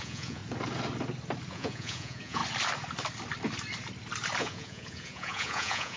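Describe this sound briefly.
Water splashing and trickling in irregular bursts, with a few sharper splashes, as a fish trap is handled and emptied in the water, over a low steady hum.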